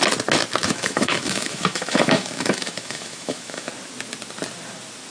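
Glossy toy packaging and a folded paper leaflet crinkling and rustling as they are handled and unfolded, with a run of sharp crackles over the first three seconds that then dies away.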